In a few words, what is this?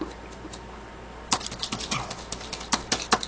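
tapping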